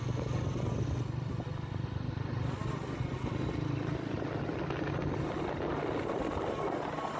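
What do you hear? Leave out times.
Vehicle engine running on the move, with road and wind noise.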